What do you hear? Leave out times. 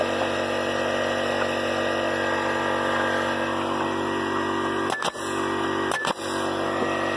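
An air compressor's motor runs steadily with a constant droning hum.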